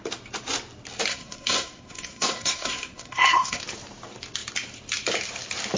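Packing tape being picked at and torn off a cardboard shipping box: a quick run of short scratches, rips and crinkles, with one brief squeak about three seconds in.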